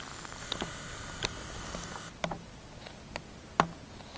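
Handling noise on a handheld camera: a series of sharp clicks and taps, the loudest near the end. For about the first two seconds there is also a faint whirr of the lens zoom motor.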